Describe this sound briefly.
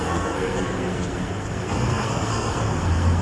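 City street traffic: a steady hum of cars.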